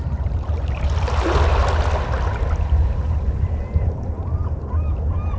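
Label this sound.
waves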